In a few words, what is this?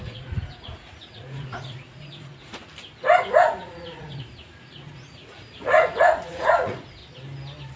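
chicken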